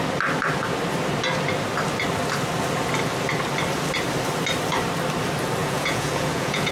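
Wooden spoon stirring flour into butter and sautéed vegetables in a stainless-steel stockpot, knocking and scraping against the pot a few times a second, over a faint sizzle as the roux begins to cook.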